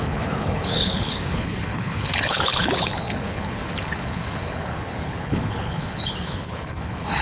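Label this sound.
water splash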